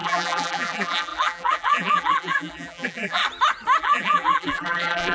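People laughing: a high-pitched giggle in several quick runs of short 'he-he-he' syllables, about five a second, over lower laughter.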